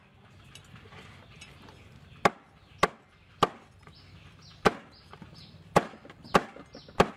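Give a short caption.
A blade chopping through roasted pig head on a chopping board.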